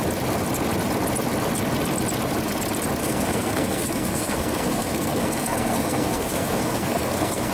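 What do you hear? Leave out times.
Cessna 172RG's four-cylinder Lycoming engine and propeller running steadily at low power, heard from inside the cockpit.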